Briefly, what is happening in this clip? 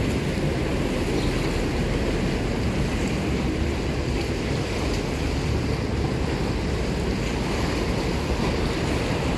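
Sea waves washing and breaking against granite boulders at the shoreline, a steady rush without let-up, with wind rumbling on the microphone.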